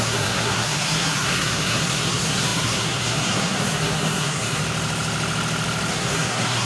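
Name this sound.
tractor engine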